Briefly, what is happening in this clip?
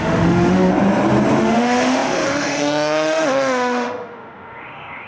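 BMW E92 M3's 4.0-litre V8 accelerating hard past at close range, its engine note climbing in pitch.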